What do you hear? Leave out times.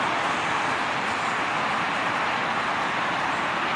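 Steady road traffic noise: a continuous hum of cars and trucks going by.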